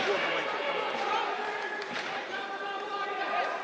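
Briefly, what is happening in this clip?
Many overlapping voices of an arena crowd, chattering and calling out in a large hall.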